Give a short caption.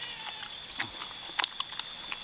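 Mouth noises of eating chicken feet, bones and all: irregular chewing and crunching with scattered sharp clicks.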